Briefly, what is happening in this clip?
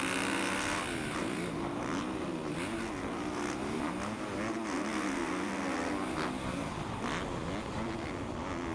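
Motocross dirt bike engine revving hard and shifting, its pitch climbing and dropping over and over as the bike accelerates and backs off around the track.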